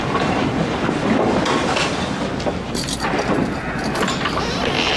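Handcuffs clinking and a person shuffling as they move: scattered light clicks and knocks, two sharper ones about a second and a half and two seconds in.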